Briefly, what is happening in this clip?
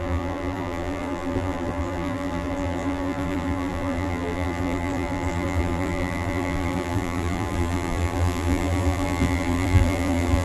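Merseyrail Class 507 electric trains at a station platform.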